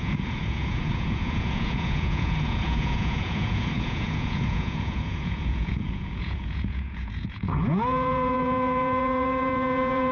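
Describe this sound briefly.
Hawk Sky RC plane's electric motor and propeller in flight, with wind rushing past the wing-mounted camera.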